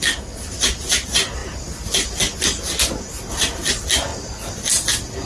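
Pink wide-tooth comb pulled through thick, coily 4c natural hair, giving faint, quick rasping strokes about three a second.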